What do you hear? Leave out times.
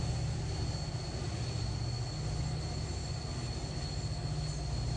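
Freight train passing, its cars rolling by with steady high-pitched wheel squeal.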